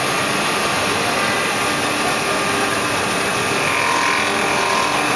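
CNC wood lathe turning a wooden spindle, its cutter steadily shearing the spinning wood over the hum of the machine's motor.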